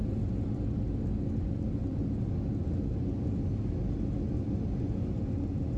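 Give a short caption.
Steady low rumble inside the cabin of a Boeing 737-800 rolling out on the runway after landing, its wheels running on the pavement and the engines spooled down.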